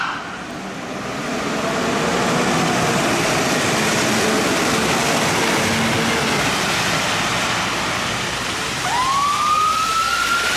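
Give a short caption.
Siren of a Scania P280 fire engine (heavy rescue pump) on an emergency run.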